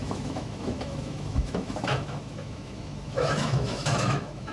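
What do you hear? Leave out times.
A steady low machine hum with scattered knocks and clatters.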